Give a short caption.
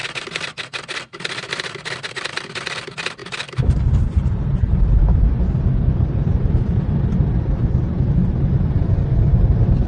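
Steady low rumble of a car driving on a highway, heard from inside the cabin.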